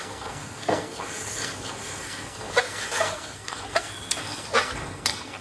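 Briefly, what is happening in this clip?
Masala and boiled taro root sizzling in a hot kadhai as water is added, while a slotted metal spatula stirs and scrapes the pan.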